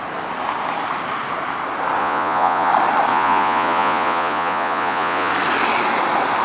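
A steady rushing hiss of outdoor noise with no voice, a little louder from about one and a half seconds in.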